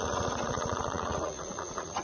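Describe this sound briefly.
Industrial CNC quilting sewing machine stitching leather at speed, a dense, rapid needle-stroke clatter.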